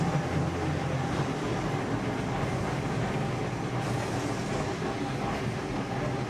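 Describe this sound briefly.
Heritage electric tram running along its track, heard from the driver's platform: a steady hum from the motors and gear over the rumble of the wheels on the rails.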